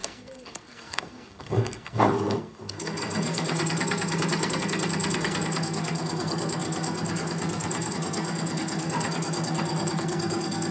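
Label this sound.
sewing machine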